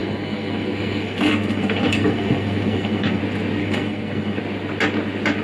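About half a dozen light clicks and knocks as an angle grinder is shifted and seated in the clamp of a metal bench stand.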